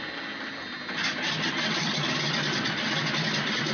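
De Havilland Canada DHC-2 Beaver floatplane's radial engine and propeller, heard from inside the cockpit. The engine gets louder about a second in as power comes up for the run across the water.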